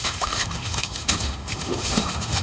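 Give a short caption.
Hands splashing and sloshing in shallow muddy water while grabbing fish, with the fish thrashing in the mud.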